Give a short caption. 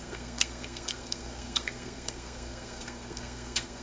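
Pork belly grilling on an electric grill pan, fat spitting in faint, irregular pops and crackles over a low steady hum.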